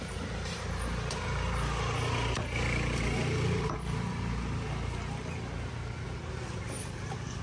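Two sharp chops of a heavy fish-cutting knife through a large fish onto a wooden block, about two and a half and four seconds in. Under them, the rumble of a vehicle passing on the road swells and fades.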